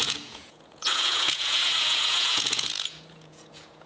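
Cordless drill driving 1-inch screws through a 1/4-inch plywood cleat into a 2x4 block. One run ends about a third of a second in, then a second run of about two seconds ends in a few quick, sharp clicks.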